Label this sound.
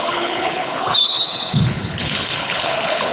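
whistle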